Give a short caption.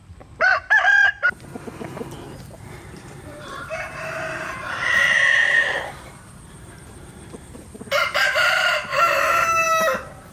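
Roosters crowing several times over.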